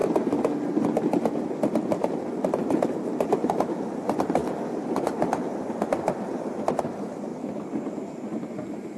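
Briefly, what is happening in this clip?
Gauge 1 model train with a rake of coaches rolling past on garden railway track.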